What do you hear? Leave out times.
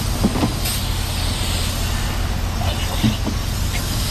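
Parts washer running with a steady low pump hum while oily engine valve covers are scrubbed and handled in its metal-and-plastic tub, giving scattered knocks and scraping.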